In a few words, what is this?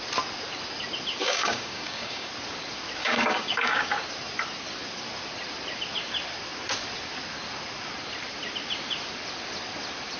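wood chopping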